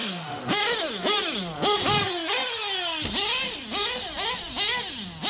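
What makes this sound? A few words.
nitro RC engine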